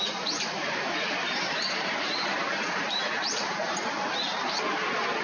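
Small songbirds giving thin, high, short call notes, about a dozen scattered irregularly, over a steady background hiss.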